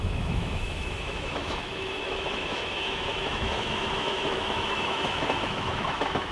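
CP Series 3400 electric multiple unit passing close by: steady rolling wheel-on-rail noise with a steady high whine and a few clicks from the wheels.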